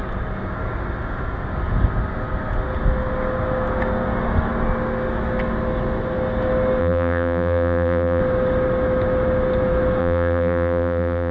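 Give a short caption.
City street ambience.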